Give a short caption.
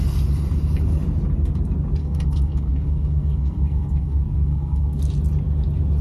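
A person biting into and chewing a roast beef and cheddar sandwich.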